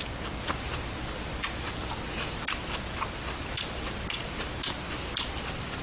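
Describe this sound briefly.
Metal spoon and chopsticks clinking and scraping irregularly against a ceramic bowl while eating, with scattered dull low thumps from the table.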